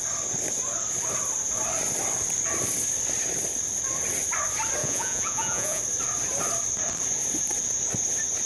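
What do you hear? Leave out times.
A pack of hounds, puppies among them, baying and barking while running a rabbit.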